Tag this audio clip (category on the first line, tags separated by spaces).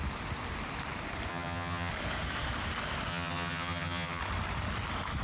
Sound effects > Vehicles
automobile car outside vehicle